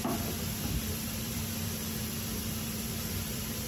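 A steady, even hiss with a faint low hum under it, and one short click a moment after the start.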